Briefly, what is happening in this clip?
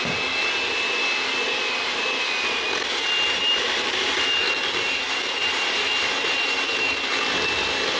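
Electric hand mixer running, its beaters working eggs into a thick cooked churro dough in a heavy pot.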